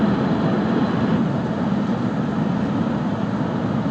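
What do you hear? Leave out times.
Running noise of an E5 series Shinkansen heard inside the passenger cabin at speed: a steady low rumble and rush.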